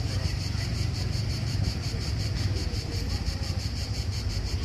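Cicadas singing in the trees, a steady high, rapidly pulsing drone, over the low hum of a distant quad bike engine.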